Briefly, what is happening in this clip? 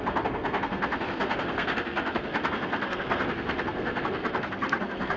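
BR Standard Britannia Pacific steam locomotive 70013 Oliver Cromwell working hard at speed, heard from an open carriage window: a dense, steady roar of exhaust, wheels and rushing air. Scattered sharp little clicks are char from the smokebox hitting the microphone.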